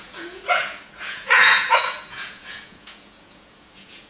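Siberian husky giving three short barks, the loudest about one and a half seconds in, while begging for food at the table.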